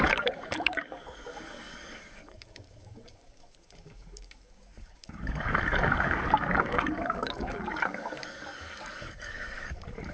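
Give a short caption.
Scuba diver breathing through a regulator underwater: five loud rushes of exhaled bubbles gurgling past, with quieter spells between the breaths.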